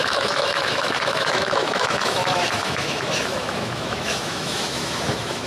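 Scattered hand-clapping from spectators in the stands, thinning out and dying away about two and a half seconds in, over faint crowd chatter.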